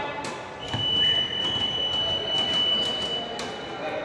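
A single long, steady, high-pitched signal tone sounds in a gym during a stoppage in a basketball game. It starts about a second in, lasts nearly three seconds and stops shortly before the end, with a few short knocks around it.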